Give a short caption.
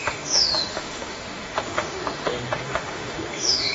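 Woodpecker pecking at wood: a steady run of faint taps.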